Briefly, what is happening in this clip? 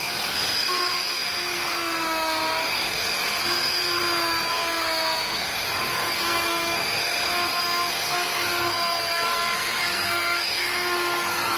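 Electric wood router with a straight bit cutting into wood, its motor running with a high whine over a steady hiss. The pitch wavers up and down as the router is guided through the cut.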